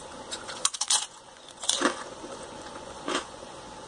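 Biting into and chewing a crunchy Doritos Roulette tortilla chip: several separate crunches spread through the chewing.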